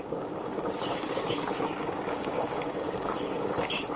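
Shrimp and vegetables sizzling in oil in a frying pan, a steady hiss with a scatter of small crackles and pops, as fresh spinach goes into the pan.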